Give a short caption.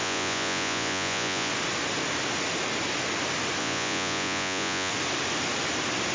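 Steady rushing noise of floodwater pouring through a dam's open spillway gates into a churning torrent, unchanging in level throughout.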